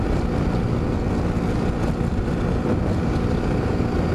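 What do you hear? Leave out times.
Ural motorcycle's boxer-twin engine running steadily under way, over a dense, even rush of wind and road noise.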